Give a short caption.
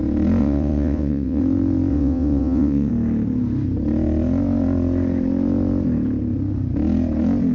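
Yamaha Raptor 700R ATV's single-cylinder four-stroke engine running on a dirt trail, its pitch rising and falling again and again as the throttle is opened and closed. A few brief clattering knocks come through as the machine goes over bumps.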